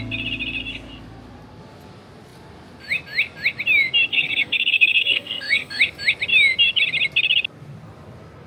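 A songbird singing, starting about three seconds in: a phrase of quick sweeping whistles followed by fast trills, given twice in a row.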